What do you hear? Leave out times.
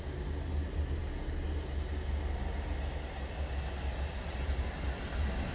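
Articulated lorries' diesel engines rumbling low and steady as they drive slowly past on the wet road, with a hiss of noise over the rumble.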